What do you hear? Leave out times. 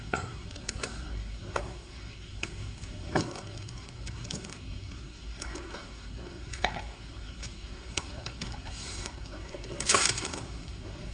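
Scattered light metallic clicks and clinks as a screwdriver with socket bits and a brass clock movement are handled.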